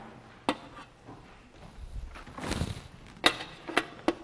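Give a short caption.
Handling noise at a laptop.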